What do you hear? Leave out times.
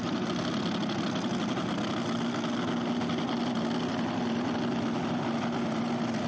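Top Fuel dragster's supercharged nitromethane V8 running loud and steady.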